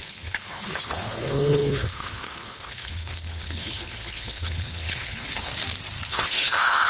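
T-bone steak sizzling as it sears on a hot round grill pan, with one sharp click about half a second in. The sizzle grows louder near the end, carrying a steady high-pitched note.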